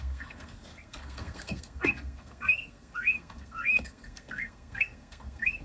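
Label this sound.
guinea pig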